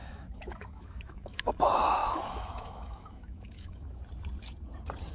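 Shallow seawater lapping and sloshing among shoreline rocks, with one louder splash about one and a half seconds in and scattered light clicks.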